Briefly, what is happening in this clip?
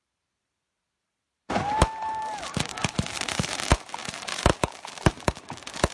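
Aerial fireworks going off.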